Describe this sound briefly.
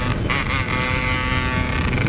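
Yamaha RX-King's 135 cc two-stroke single-cylinder engine under hard acceleration, heard from the rider's seat.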